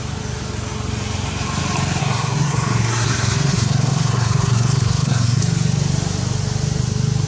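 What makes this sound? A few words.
motor vehicle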